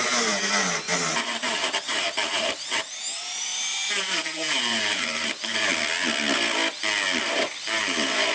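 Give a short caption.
Dremel rotary tool with a small cutting disc grinding through the rivets of a metal circuit-breaker case. The motor's whine drops and recovers in pitch as the disc bites.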